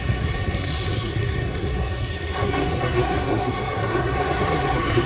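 A brass instrument in a marching band sounds a few short notes, then holds one long steady note for about three seconds, starting about halfway through. Steady crowd and street noise lies underneath.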